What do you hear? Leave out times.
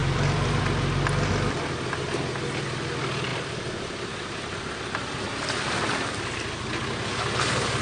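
Four-wheel-drive vehicle driving along a rough dirt bush track, its engine running steadily under the jolting of the body.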